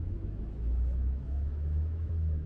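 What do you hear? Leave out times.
Urban street and market-arcade ambience.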